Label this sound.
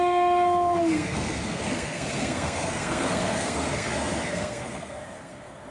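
train horn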